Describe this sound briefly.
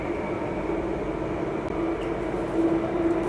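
Singapore MRT Circle Line train running between stations, heard from inside the passenger car.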